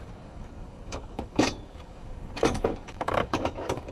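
Steel tubes of a PLM rear crossbar clinking and knocking against each other and the car's body as they are handled and fitted into their mounting holes: a few sharp clanks, the busiest run near the end.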